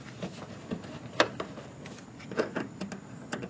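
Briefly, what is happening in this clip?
Worm-drive hose clamp on a fuel line being tightened with a nut driver, with hands handling the rubber hose and pump fittings.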